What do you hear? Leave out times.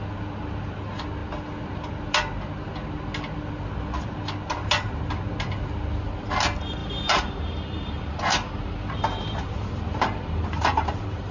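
Clicks and knocks of a portable cassette gas stove's metal body being handled.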